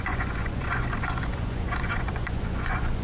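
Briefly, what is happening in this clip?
Eurasian siskins feeding on a tray of sunflower seeds make a faint, dense run of small clicks and taps.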